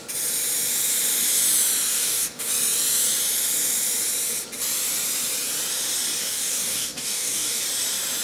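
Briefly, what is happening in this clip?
Aerosol spray-paint can hissing as the nozzle is held down to coat a steel frame, in long passes with a few short breaks where the nozzle is let go.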